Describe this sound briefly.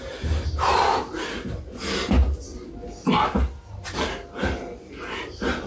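Hard, gasping breaths from a man doing burpee-style Navy SEAL reps.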